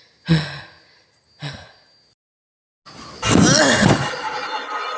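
Two short, breathy gasps from a frightened hiding boy, fading, then a pause. About three and a half seconds in, a sudden loud horror jump-scare sting with a sliding, scream-like pitch and two hard hits, leaving a steady high ringing.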